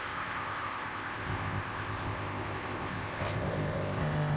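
Steady rushing air noise from the blower fan that keeps an inflatable planetarium dome up. A low, steady hum comes in about one and a half seconds in and gets stronger near the end.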